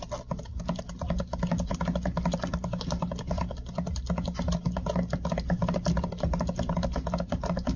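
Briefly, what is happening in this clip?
Eggs being cracked into a glass mixing bowl, heard as a scattering of sharp shell taps and cracks.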